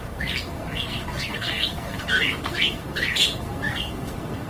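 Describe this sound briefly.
Budgerigars chattering: a steady stream of short chirps and warbles.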